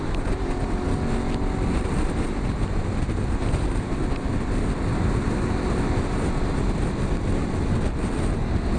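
Aprilia Tuareg 660 motorcycle being ridden, its parallel-twin engine running under heavy wind noise on the microphone. The engine's tones are plain in the first two seconds, then mostly low rushing wind.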